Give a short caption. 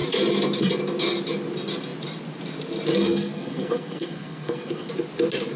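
Thin nichrome wire being pulled and threaded through the metal frame of an ice maker's cutter grid: irregular light metallic ticks, clicks and rubbing.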